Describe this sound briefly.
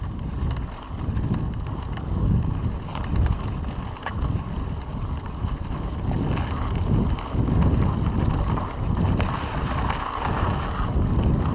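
Mountain bike rolling over dirt singletrack: a steady low rumble of wind buffeting the handlebar-mounted camera's microphone and of tyres on the trail, with small rattles and clicks from the bike over bumps.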